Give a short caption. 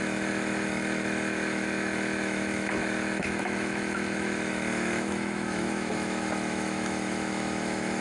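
Small gas engine of a hydraulic rescue-tool power unit running steadily.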